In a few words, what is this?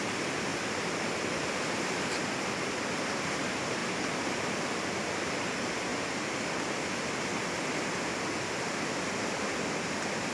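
water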